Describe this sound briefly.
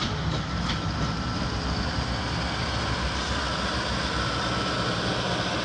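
Philippine National Railways diesel multiple unit's engine running steadily as the train draws up at the platform and stands.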